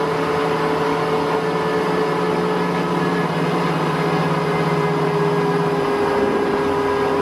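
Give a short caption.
CNC lathe spindle and headstock drive running with no cut, commanded at 1000 rpm.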